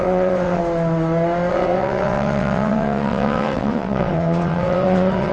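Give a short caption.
Renault Clio F2000 race car's engine heard from inside the cockpit.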